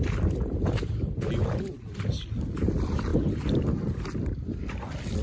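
Strong wind buffeting the microphone: a loud, gusting low rumble.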